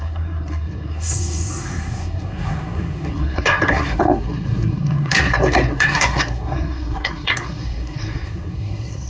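Aluminium cooking pot and its lid clinking and clattering as the lid is handled, in two short runs of metallic clinks with ringing about three and a half and five and a half seconds in, then a couple of lighter ringing taps.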